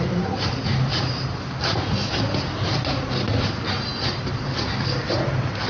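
Hands pressing and patting the edges of a stuffed flatbread on a stone countertop: faint soft handling sounds with a few light knocks, the sharpest about three and a half seconds in.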